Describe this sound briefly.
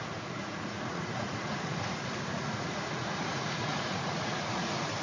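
Diesel articulated lorries driving slowly past one after another, engines running and tyres on wet tarmac.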